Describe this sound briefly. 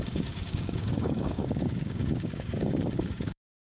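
Small motorboat under way: its engine running steadily, with wind buffeting the microphone.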